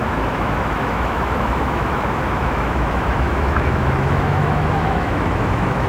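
Road traffic passing at a city roundabout: a steady wash of car engines and tyres, with a heavy vehicle's low engine drone growing louder from about halfway through as a city bus approaches.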